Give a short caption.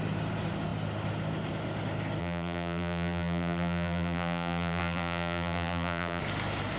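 Caterpillar six-cylinder diesel engine of a 1988 Peterbilt 379 semi truck running steadily, growing slightly louder over the stretch.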